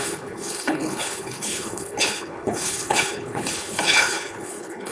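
A utensil scraping and tapping against a shallow frying pan at an irregular pace, about once or twice a second, as small colocasia (taro) roots coated in spice powder and salt are stirred. Under the strokes, the oil sizzles lightly as the roots fry.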